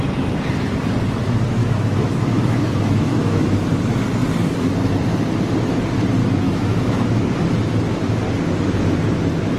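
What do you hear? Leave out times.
Powerboat engines running steadily in a low, even hum, mixed with rushing water and wind.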